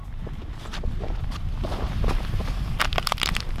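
Wind buffeting the camera microphone, a steady low rumble, with a few sharp clicks around three seconds in.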